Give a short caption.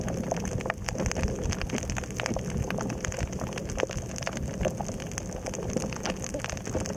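Underwater coral-reef crackle: a dense, irregular patter of snapping-shrimp clicks over a steady hiss.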